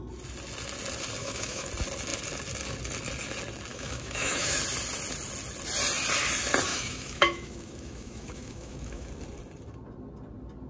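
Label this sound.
frying pan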